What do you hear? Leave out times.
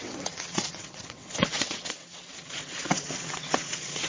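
Plastic wrapping and bags crinkling and rustling as they are handled and pulled open, full of small crackles and sharp clicks.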